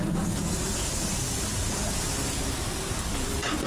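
Chicken wings sizzling on a barbecue grill, a steady hiss, with a sharp knock near the end.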